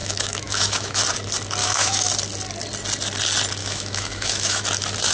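Thin clear plastic packaging crinkling in irregular crackles as it is handled and a wall switch is worked out of it, over a steady low hum.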